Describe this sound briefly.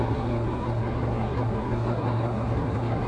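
Cummins ISC diesel engine of a New Flyer D40LF transit bus running steadily, heard from inside the passenger cabin.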